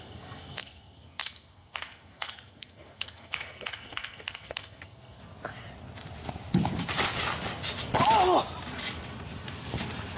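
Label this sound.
trampoline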